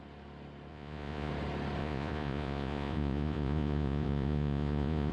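Outboard motor driving a small aluminium boat under way, getting louder over the first few seconds and then running steadily, with the rush of water and wind along the hull.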